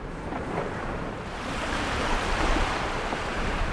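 Sea waves washing against the shore, with wind buffeting the microphone; the surf grows louder about one and a half seconds in.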